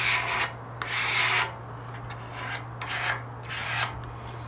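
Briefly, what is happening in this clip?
Squeegee strokes rubbing back and forth over the paper-backed vinyl decal on a motorcycle fuel tank, in many quick, irregular scraping passes over a steady low hum. The squeegeeing is pressing the soapy water out from under the decal so that it sticks to the tank.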